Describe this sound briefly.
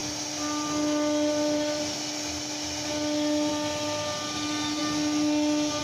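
CNC router spindle running steadily as its bit carves relief into a wooden panel: a constant whine with a hiss of cutting wood, its upper tones fading in and out as the cut goes on.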